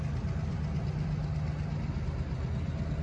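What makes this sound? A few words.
diesel locomotive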